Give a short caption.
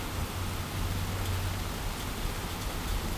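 Steady rain falling on pavement and parked cars.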